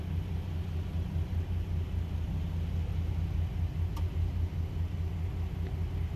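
A vehicle engine running at a steady idle, a low rumble, with a single sharp click about four seconds in.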